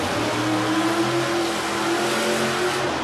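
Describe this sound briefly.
Monster truck engine revving hard as the truck drives and turns, its pitch rising and falling with the throttle.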